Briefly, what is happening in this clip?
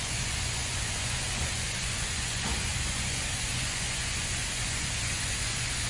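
Superior Sidetrac 700 touch-free car wash spraying high-pressure water over a car: a steady hiss.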